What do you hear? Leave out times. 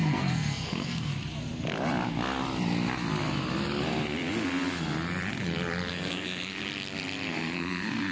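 Several motocross dirt bike engines revving and running over one another. Their pitch rises and falls again and again as the bikes accelerate and back off.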